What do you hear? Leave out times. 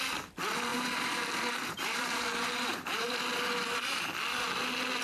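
Hand-held immersion blender puréeing a pot of beetroot soup: a steady motor whine whose pitch dips and wavers.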